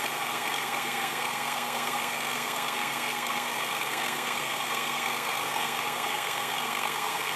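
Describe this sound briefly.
Emco Compact 5 bench lathe running steadily, its spindle drive turning the work while the tool takes a slow, fine cut fed by a stepper motor.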